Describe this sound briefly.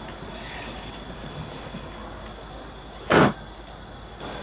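Crickets chirping steadily in a soft, even pulse.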